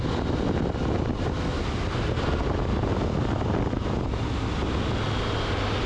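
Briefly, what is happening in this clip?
Yamaha XSR900's inline-three engine through its stock exhaust, a mild sewing-machine-like note rising and falling with the throttle, under a steady rush of wind on the microphone.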